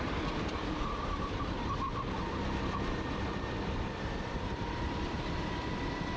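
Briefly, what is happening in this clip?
Onboard sound of a Sodi GT5R rental kart's 270 cc, 9 hp single-cylinder four-stroke engine running hard at racing speed, with wind and road noise. The engine note climbs slowly and dips back several times as the kart goes from straights into corners.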